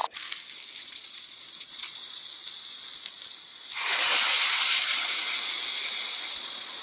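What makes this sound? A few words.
frying food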